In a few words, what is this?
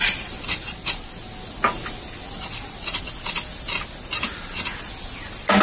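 kitchen knife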